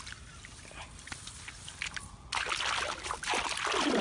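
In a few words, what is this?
water splashing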